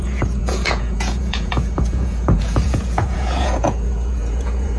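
Hands handling a crossbow: scattered light clicks and knocks with a little rubbing, over a steady low hum.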